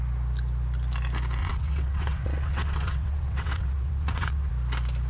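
A person chewing and crunching hard toffee, with irregular crunches throughout, over a steady low hum.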